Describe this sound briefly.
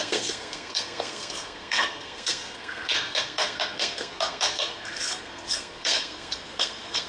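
Spoon knocking and scraping against a non-stick kadhai while stirring masala frying in oil. Irregular strokes.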